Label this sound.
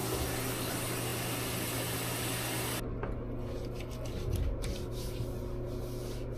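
shower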